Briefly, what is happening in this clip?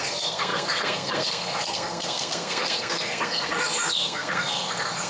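Domestic chickens clucking and chirping softly while they peck, with scattered short sharp taps.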